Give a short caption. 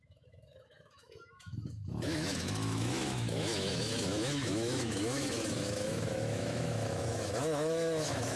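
Dirt bike engine being revved over and over, its pitch swinging up and down as the bike is worked up a muddy bank.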